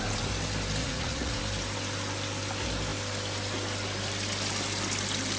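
Water running and splashing steadily into a koi pond, with a low steady hum underneath.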